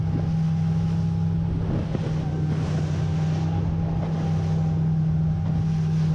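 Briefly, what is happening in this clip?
Motorboat engine running at a steady cruising speed, a constant low drone with a faint whine above it. Wind buffets the microphone and water rushes past the hull.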